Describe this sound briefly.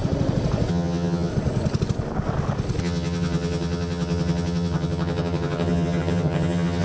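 Small single-cylinder four-stroke engine of a 97cc Baja mini bike running under throttle while ridden, a fast rattling train of firing pulses whose pitch rises and falls with the throttle, with wind noise on the microphone.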